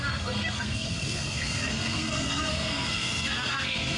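Distant shouts and calls of football players on an open pitch, a brief call early and a louder one near the end, over a steady low rumble.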